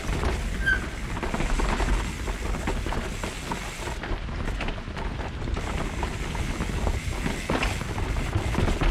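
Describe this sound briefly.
Mountain bike riding down a dirt and root forest trail: tyre and trail noise with the bike rattling and knocking over bumps, and wind on the microphone.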